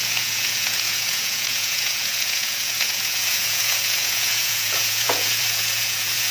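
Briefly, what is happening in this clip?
Diced onion, capsicum, carrot and tomato sizzling in oil in a nonstick frying pan while being sautéed, stirred with a wooden spatula that taps and scrapes the pan now and then.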